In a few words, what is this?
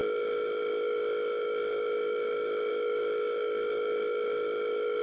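EAS tone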